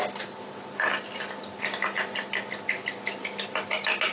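Milk poured from a carton into a glass, a faint liquid sound in short, even pulses about five a second, after a click about a second in as the carton is opened.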